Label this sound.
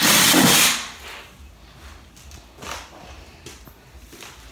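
cordless drill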